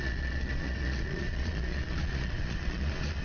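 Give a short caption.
A moving bus's engine and road noise heard from inside the driver's cabin: a steady, loud low rumble with a thin high whine held over it.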